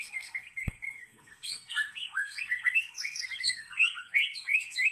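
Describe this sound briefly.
Caged greater green leafbird (cucak ijo) singing a long, rapid run of varied chirps and quick up-and-down whistled notes, with only brief pauses.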